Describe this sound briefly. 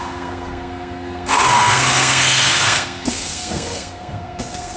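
Tormach PCNC 1100's automatic tool changer loading a tool into the spindle.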